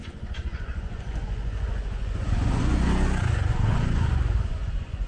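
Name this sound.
motorcycle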